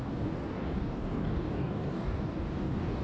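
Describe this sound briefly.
Steady rain falling, an even rushing noise weighted toward the low end with no breaks.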